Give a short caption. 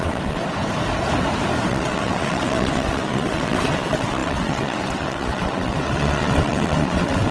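Sea waves washing against a rocky shore, a steady rushing noise, with wind rumbling on the microphone.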